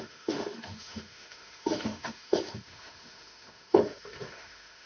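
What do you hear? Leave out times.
Wooden spatula stirring pieces of wet-fry chicken in a metal pot: irregular scrapes and knocks against the pot, over a faint sizzle of the stew cooking.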